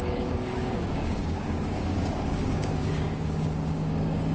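Cabin noise inside a moving 2004 Eldorado EZ-Rider II bus: its Cummins ISB inline-six diesel runs with a steady low drone under continuous road and tyre rumble.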